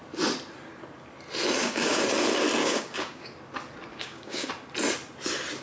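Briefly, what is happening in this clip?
Close-miked eating of spicy jajang ramen.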